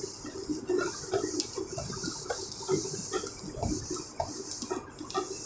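Teaching board being wiped clean with an eraser: a run of quiet, irregular rubbing and scuffing strokes.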